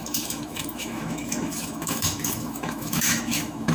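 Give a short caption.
Knife scraping and cutting a small fish on a cutting board while it is cleaned: scattered wet scrapes, squishes, clicks and taps.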